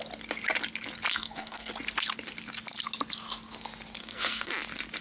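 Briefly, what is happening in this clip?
Close-miked mouth sounds of biting and chewing soft cream-filled donuts: many quick, irregular, sharp clicks.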